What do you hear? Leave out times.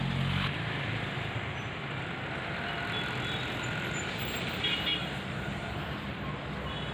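Steady road traffic noise: engines of passing vehicles, with a few short high-pitched tones over it.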